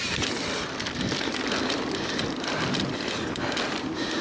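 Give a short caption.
Mountain bike rolling fast down a dirt trail: a steady rush of tyres on dirt.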